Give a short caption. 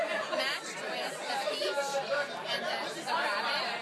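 Indistinct, overlapping chatter of several people talking at once in a busy restaurant dining room; no single clear voice stands out.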